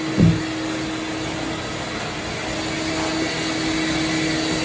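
A single dull thump about half a second in as a bi-fold window panel is swung by hand, over a steady background hum.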